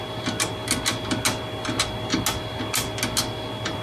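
Push-button keypad of a GTE payphone being pressed as a number is dialed: about a dozen sharp, irregularly spaced clicks.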